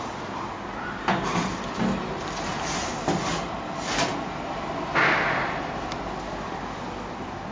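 Several light knocks and a louder clatter about five seconds in as a glass baking dish is set on an oven's wire rack and pushed in.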